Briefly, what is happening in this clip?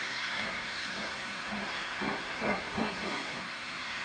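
Great Western steam locomotive working slowly under steam.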